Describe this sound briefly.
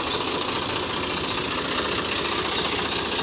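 Swaraj 744 FE tractor's three-cylinder diesel engine running steadily at low speed while the tractor is reversed.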